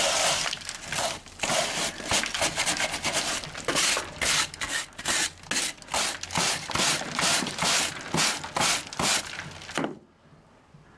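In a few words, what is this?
brush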